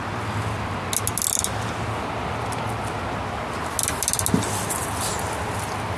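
Ratchet wrench clicking on the back-swing in two short runs of quick clicks, about half a second in and again about three and a half seconds in, while loosening the alternator bracket bolts.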